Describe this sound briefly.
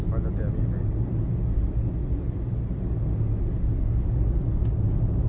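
Car cabin noise while driving on a town street.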